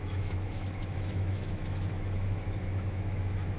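Tracked farm tractor's engine running steadily under load, heard inside the cab as a constant low drone while it pulls a tillage tool.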